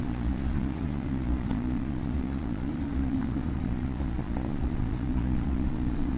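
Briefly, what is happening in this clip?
Steady high-pitched insect drone from the trees over a constant low, uneven rumble.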